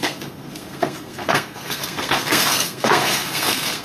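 Packaging being handled: plastic clothing wrappers and cardboard gift boxes rustling and crinkling in a run of short, sharp sounds, the loudest about three seconds in.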